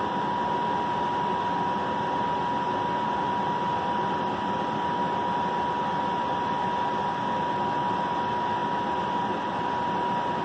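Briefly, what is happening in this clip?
Steady background hiss with a constant thin whine.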